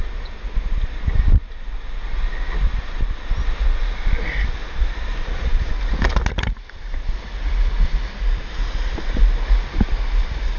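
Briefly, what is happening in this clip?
Whitewater rapid rushing around a river raft, heard through a boat-mounted camera microphone, with heavy low rumble from wind and water buffeting the mic.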